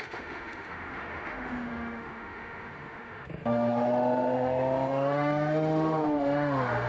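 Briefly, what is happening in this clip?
Motorcycle ride recorded on a rider-mounted camera, in several cut-together clips.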